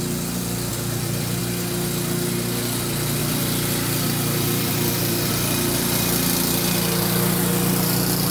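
Petrol engine of a 20-year-old Rover rotary lawnmower running steadily while cutting grass, getting a little louder near the end as the mower comes closer.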